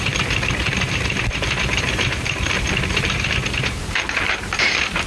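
Manual typewriter being typed on: a rapid, steady clatter of key strikes, with a few louder strokes near the end.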